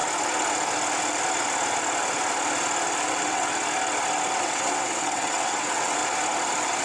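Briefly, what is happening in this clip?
Milling machine with a 12 mm end mill taking a 6 mm deep slotting cut in 4140 steel.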